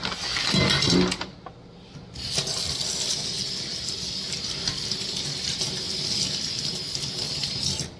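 A quick burst of handling clatter and rustling, then a tap running in a steady hiss for about six seconds, turned on and off abruptly.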